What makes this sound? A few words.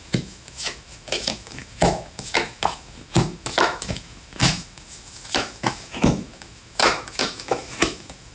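cards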